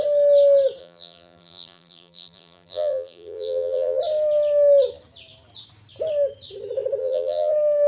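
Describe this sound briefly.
Ringed turtle dove (Barbary dove) cooing over and over.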